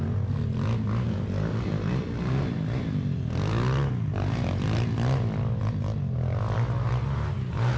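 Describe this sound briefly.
Small four-stroke pit bike engine ridden hard, revving up and dropping back over and over as the throttle is worked, with some rattling and clattering mixed in.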